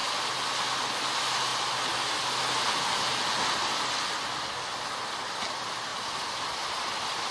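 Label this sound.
sea surf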